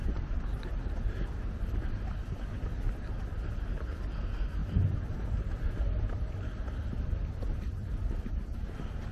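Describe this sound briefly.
Steady low rumble of outdoor background noise, with wind buffeting the microphone.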